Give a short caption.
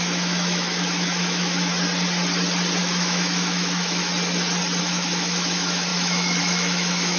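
The oscillating knife of a MISSILECNC M5S CNC cutter running as it cuts shapes out of a printed sheet.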